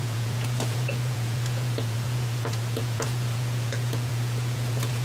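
Light, irregular taps and clicks of a stylus on a tablet's glass screen while writing a number, over a steady low hum.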